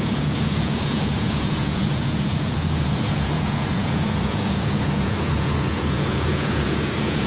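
A diesel engine running steadily at constant speed, a low hum under a loud, even rushing noise.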